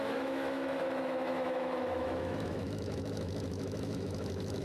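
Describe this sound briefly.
Two drag-racing superbikes idling at the line.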